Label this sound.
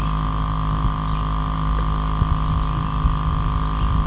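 trolling motor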